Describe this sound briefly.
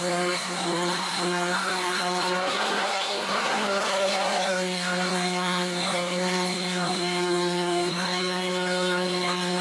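Random orbital sander running steadily on bare wooden slats, a constant motor whine with the pad rubbing the wood, as the finished chair frame is sanded smooth before finishing.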